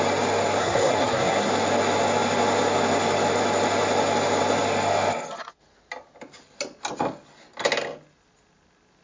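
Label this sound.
drill press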